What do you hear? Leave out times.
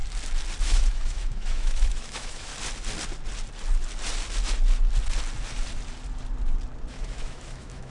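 Thick plastic bag crinkling and rustling in irregular bursts as it is pulled off a whole raw pig carcass and bunched up.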